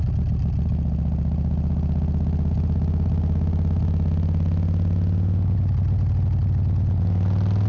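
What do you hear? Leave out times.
Harley-Davidson Softail's 124 cubic inch S&S Evo V-twin engine running under way, a steady low exhaust note.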